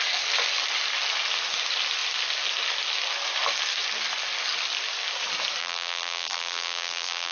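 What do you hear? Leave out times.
Food frying and sizzling in hot oil in a pan.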